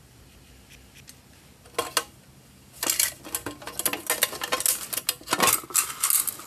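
A hard plastic case being handled and tipped: one sharp click about two seconds in, then a dense run of clicks and rattles as small plastic pieces inside it clatter.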